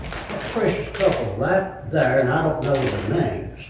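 A man speaking indistinctly in a low voice; the words are not made out.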